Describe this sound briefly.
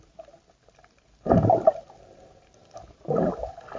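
Muffled underwater noise heard through a camera's waterproof housing.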